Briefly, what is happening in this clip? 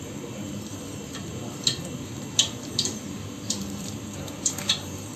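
A metal spoon stirring and scooping thick mashed-banana batter in a bowl, with scattered light clicks of the spoon against the bowl's side over a low steady background hum.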